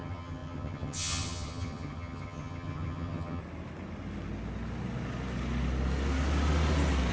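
City bus: a sharp hiss of compressed air from its pneumatic system about a second in, then its engine's low drone builds as the bus pulls away.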